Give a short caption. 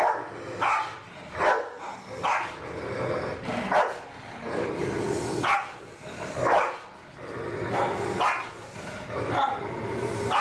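Two dogs, a Pakistani bully kutta and another dog, barking aggressively at each other in a standoff over a bone on the floor.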